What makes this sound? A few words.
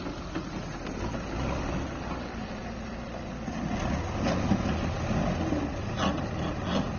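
backhoe loader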